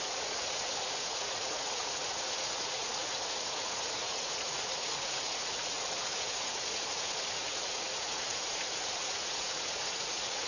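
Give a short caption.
Steady rain hissing, an even wash of noise.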